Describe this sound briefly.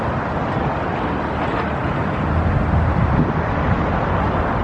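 Steady outdoor urban background noise with a low rumble that stays even throughout.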